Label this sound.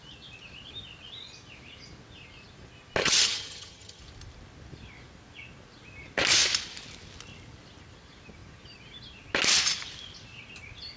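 rifle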